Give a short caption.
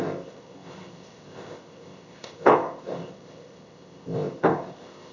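A glass jar and a drinking glass being handled on a wooden cutting board.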